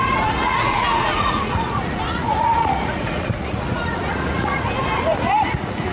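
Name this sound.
shouting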